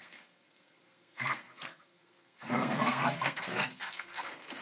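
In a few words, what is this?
dog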